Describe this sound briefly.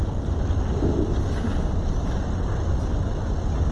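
Steady low rumble of background room noise.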